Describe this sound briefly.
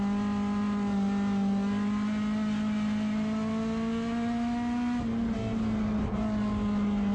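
Race car engine heard from inside the cockpit, running hard under load. Its pitch climbs slowly.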